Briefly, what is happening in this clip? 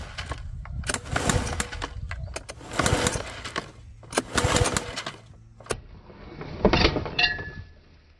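Gasoline walk-behind lawn mower engine running, heard as a low rumble under loud, uneven surges of noise.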